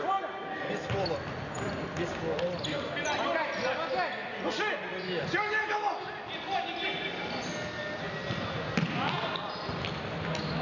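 Futsal play on a wooden sports-hall floor: sneakers squeaking in short sharp chirps, the ball being kicked and bouncing, and players calling out, all echoing in the large hall.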